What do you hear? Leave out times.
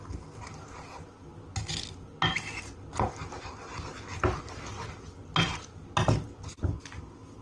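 Wooden spoon beating eggs with chopped onion and herbs in a ceramic bowl: irregular knocks and clicks of the spoon against the bowl.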